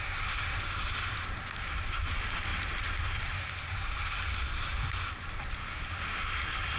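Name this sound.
wind noise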